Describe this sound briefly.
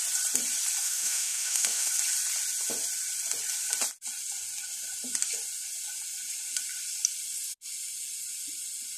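Minced garlic sizzling in hot fat in a nonstick frying pan, with a steady hiss that breaks off briefly several times.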